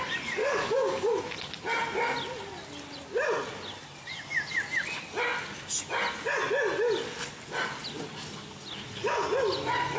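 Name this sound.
dog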